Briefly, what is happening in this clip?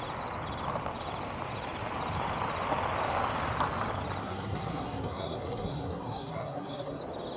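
Crickets chirping in a steady, even rhythm of high-pitched pulses over a rushing background noise.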